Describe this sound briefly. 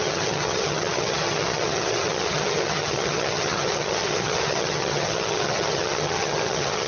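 Whitewater rapids of the Colorado River rushing over boulders: a loud, steady rush of water with no break.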